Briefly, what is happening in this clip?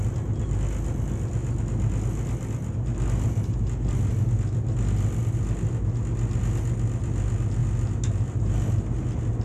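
Steady low rumble and hum of a VIA Rail passenger train running at speed, heard from inside the coach.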